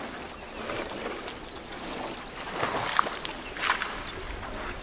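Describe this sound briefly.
Water splashing and dribbling as African elephants drink at a waterhole, drawing water into their trunks and spilling it back. Irregular splashes come and go.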